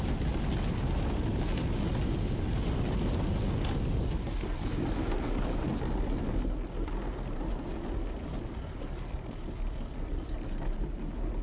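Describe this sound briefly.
Trek Domane AL road bike rolling over wooden boardwalk planks, its tyre noise mixed with wind rushing over the microphone in a steady low rumble. A thin, steady high tone runs over it throughout.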